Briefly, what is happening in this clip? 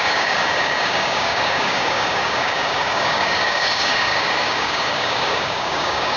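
Jet airliner engines running steadily: a constant high whine over a broad, even engine noise, with no clear rise or fall.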